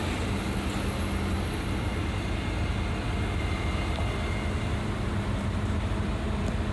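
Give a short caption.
SJ X40 double-deck electric train pulling slowly out of the station: a steady low rumble and hum.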